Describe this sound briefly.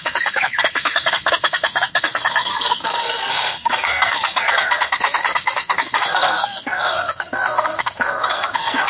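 Watercock calling.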